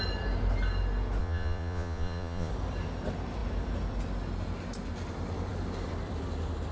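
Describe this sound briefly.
CSX diesel locomotives and a passenger train passing close by, a loud steady rumble with wheel clicks on the rails.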